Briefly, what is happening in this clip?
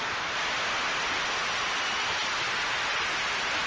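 Steady, loud rush of airflow and propeller noise picked up by a camera in the cockpit of a flying radio-controlled OV-10A Bronco model.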